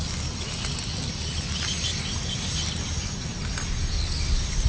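Swamp-side outdoor ambience: faint, steady high insect trilling over a low rumble that grows louder near the end.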